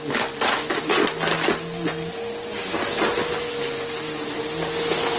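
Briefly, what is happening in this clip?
Upright vacuum cleaner running, sucking up a pile of dirt and debris from a rug.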